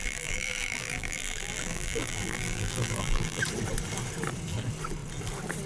Restialp, Beiz mit Schützenübungsband
Übungsblatt zum Heranholen in der Alpbeiz in der Restialp, kein Schützen, jedoch Wanderer und .innen.
Ferden, Schweiz, July 2011